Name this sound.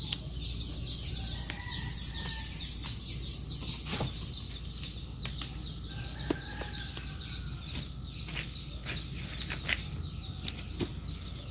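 fire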